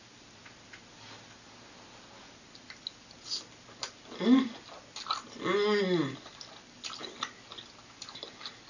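A woman chewing a sauce-coated shrimp with soft wet mouth clicks, and two closed-mouth "mmm" hums of enjoyment about halfway through; the second hum is longer and rises then falls in pitch.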